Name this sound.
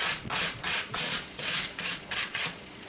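paintbrush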